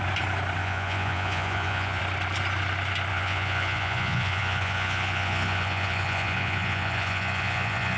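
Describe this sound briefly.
A tractor's diesel engine running at a steady speed.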